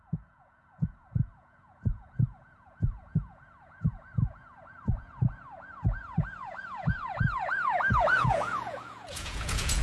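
A yelping siren whose pitch sweeps up and down about three times a second, growing louder, over low paired thumps about once a second. About nine seconds in, the siren gives way to a loud rushing swell of noise.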